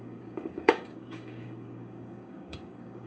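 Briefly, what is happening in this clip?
Tongs clinking against the side of a cooking pot as pieces of pork adobo are picked out.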